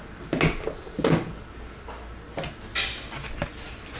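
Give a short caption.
Hands handling and opening a white cardboard card box with a black card sleeve inside: scattered short taps, scrapes and rustles of cardboard.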